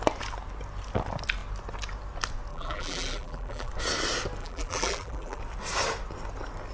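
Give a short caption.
Close-miked eating sounds: wet chewing and mouth smacking, broken by several sharp clicks of a spoon against a stainless steel pot.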